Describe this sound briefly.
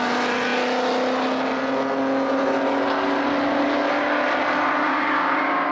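Historic race cars passing at speed one after another, their engines at high revs. Pitch rises and falls as each car goes by and shifts gear, with overlapping engines in places.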